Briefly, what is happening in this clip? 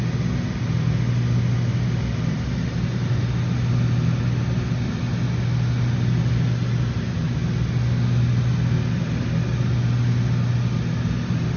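Cabin drone of a Cessna 402C in cruise descent: its twin turbocharged six-cylinder piston engines and propellers running steadily as a loud, low hum.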